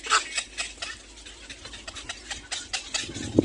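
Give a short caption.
Little black cormorant chicks in the nest giving harsh, raspy calls in several short bursts.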